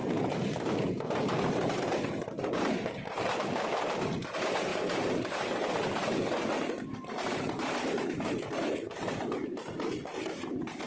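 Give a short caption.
Firecrackers going off in a rapid, continuous string of sharp cracks, with crowd voices shouting over them.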